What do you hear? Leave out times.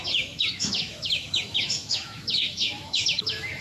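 Birds chirping.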